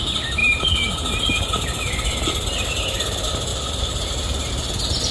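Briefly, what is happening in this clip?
Birds singing in woodland.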